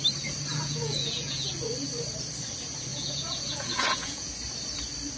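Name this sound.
chick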